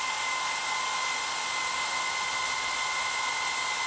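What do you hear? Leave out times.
SALONIA Glossy Care hair dryer running at a steady setting: an even rush of air with a steady high whine in it.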